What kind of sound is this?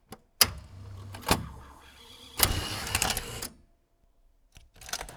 Sound effects > Other mechanisms, engines, machines
Sound of a Sony VO-5630 U-matic tape recorder ejecting a cassette. At the very start of the sound you can hear the eject button pressed followed by the machine ejecting the cassette and at the very end the cassette is pulled out of the compartment. Recorded with a Zoom H1n.